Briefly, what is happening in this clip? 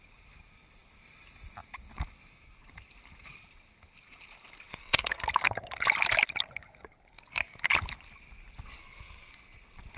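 Sea water splashing and sloshing around a waterproof action camera held at the waterline, dipping in and out of the waves.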